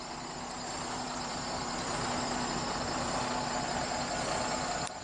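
Heavy diesel semi truck running at idle: a steady rumble with a steady hum through it. There is a single sharp click near the end.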